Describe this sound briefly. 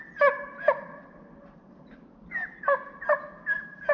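Hunting hound giving tongue on a scent trail: runs of short barks in irregular groups with pauses between. The hound is driving game that the hunter takes for roe deer.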